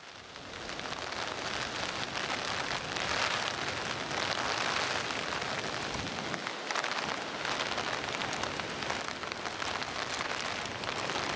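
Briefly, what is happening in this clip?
Heavy typhoon rain and storm wind, a dense steady rushing hiss that swells and eases now and then.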